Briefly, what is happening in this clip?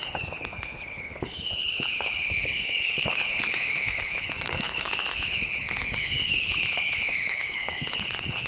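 Fireworks going off across a town, with many pops and crackles.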